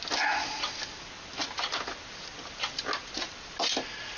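Scattered light clicks and taps of small parts being handled on a workbench, with a brief rustle near the start and the sharpest click about three and a half seconds in.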